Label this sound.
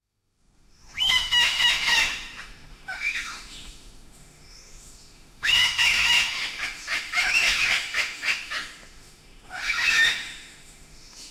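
parrot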